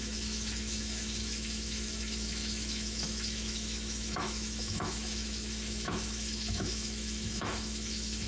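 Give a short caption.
Salmon fillets sizzling steadily in a cast-iron skillet, with scattered sharp knocks of a kitchen knife striking a plastic cutting board as a green pepper is sliced.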